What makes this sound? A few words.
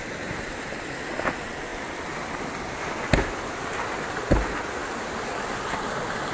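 creek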